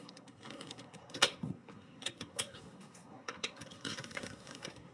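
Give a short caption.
Scattered clinks, taps and knocks of the scale's metal parts and glass dial cover being handled and fitted together.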